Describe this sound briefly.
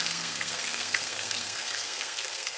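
Chicken and paneer kebab skewers deep-frying in hot groundnut oil: a steady sizzle with many small pops.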